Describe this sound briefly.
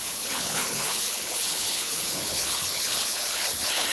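Pressure-washer jet spraying water onto a car's bodywork.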